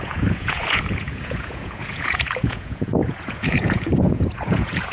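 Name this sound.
footsteps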